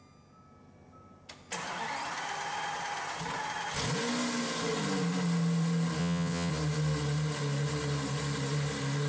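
Lamborghini Aventador LP700-4's V12 cold-started through a newly fitted exhaust with catalytic-converter replacement pipes. The starter spins for about two seconds, then the engine catches, flares up and settles into a steady idle.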